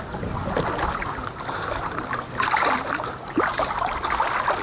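River water lapping and splashing around a kayak, with small irregular splashes.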